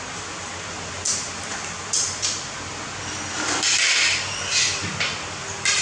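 Plastic stools knocking and rustling as young macaques move about on them, with one louder scraping clatter about four seconds in, over a steady low room hum.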